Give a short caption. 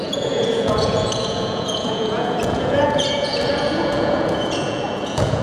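Handball match in a reverberant sports hall: the ball bouncing on the court floor, sneakers squeaking in short high bursts, and players calling out to each other.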